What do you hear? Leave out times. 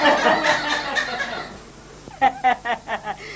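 A person laughing in two spells: a long stretch of chuckling.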